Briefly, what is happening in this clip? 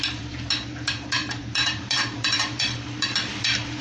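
Metal spoon clinking and scraping against a china plate in a quick run of about fifteen sharp clicks, as sliced tomatoes are scraped off into a pan, with chicken frying in ghee sizzling underneath.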